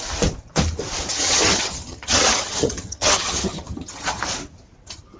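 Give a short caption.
Someone moving over loose stone rubble: a few faint clicks.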